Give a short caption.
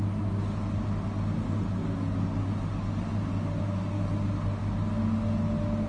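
Steady low hum of running commercial-kitchen machinery, with faint tones drifting above it.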